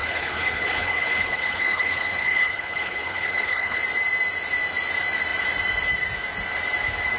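Freight train rolling past, its wheels giving a steady high-pitched squeal over a low rumble.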